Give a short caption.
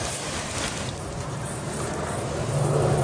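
Water running out of an open metal riser pipe and splashing into the flooded hole. The supply is turned on a little so the flow keeps dirt out of the threads while the pipe is screwed back into its tee.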